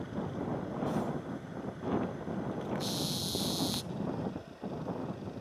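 Steady low outdoor rumble with no speech. About two and a half seconds in, a high hiss starts and stops suddenly, lasting about a second.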